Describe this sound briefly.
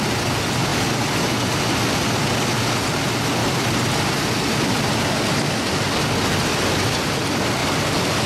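Allis-Chalmers self-propelled combine harvesting grain under load: a steady engine hum mixed with the continuous noise of the threshing and cleaning machinery.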